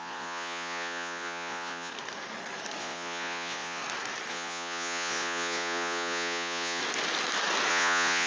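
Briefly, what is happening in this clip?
Lionel model steam locomotive running on its track.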